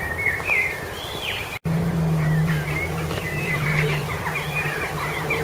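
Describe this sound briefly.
Garden birdsong: several small birds chirping and twittering throughout.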